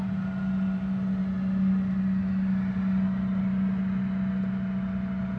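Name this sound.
amusement ride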